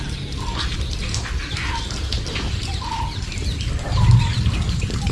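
Outdoor ambience of short, repeated bird calls, a couple each second, with sharp high chirps, over a steady low rumble.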